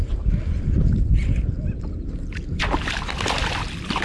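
Low rumble of wind on the microphone and water around the boat, with sharp splashes late on from a hooked speckled trout thrashing at the surface.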